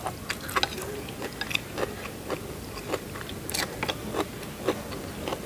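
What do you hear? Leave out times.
Close-up eating sounds: a metal spoon clinking and scraping in a ceramic bowl of fish curry, with chewing and lip smacks in between, heard as scattered sharp clicks.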